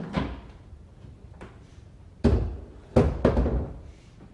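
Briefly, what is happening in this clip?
Hard plastic clicks and knocks as the motor head of a Kärcher SE 5.100 washing vacuum cleaner is unlatched and lifted off its tank.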